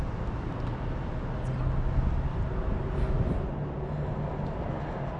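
Outdoor harbour ambience: a steady low rumble of wind on the microphone, with a faint low engine-like hum underneath.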